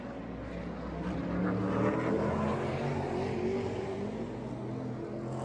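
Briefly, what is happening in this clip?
Modified race cars lapping a short oval track, their engines running hard throughout.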